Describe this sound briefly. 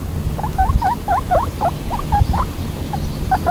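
Four-week-old baby guinea pig squeaking loudly.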